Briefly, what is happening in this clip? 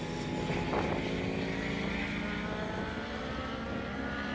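Car engine under load on a race circuit, its pitch rising slowly as it accelerates.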